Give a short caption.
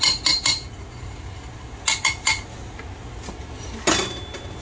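A utensil knocking inside a blender jar as thick frozen-fruit smoothie is stirred by hand to free fruit stuck at the blades. Two quick sets of three sharp knocks.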